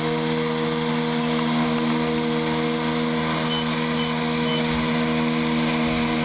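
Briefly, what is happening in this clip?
Homemade robotic lawn mower in a Black & Decker mower housing running, its electric motor giving a steady whining hum.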